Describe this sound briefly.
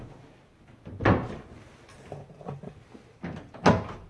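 Wooden closet doors being opened and handled: a string of knocks and clicks.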